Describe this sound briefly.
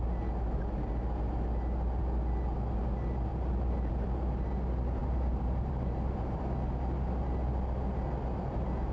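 Steady road and engine noise heard from inside a car's cabin while driving at speed, a constant low rumble with no change.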